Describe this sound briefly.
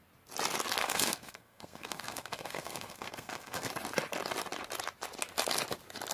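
Thin clear plastic bag crinkling as a small figure is handled and worked out of it.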